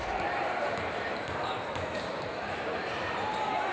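A basketball being dribbled on a wooden gym floor, several sharp bounces, over a murmur of voices in the gym.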